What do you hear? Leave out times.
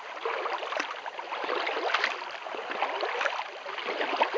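Kayak paddle strokes in water.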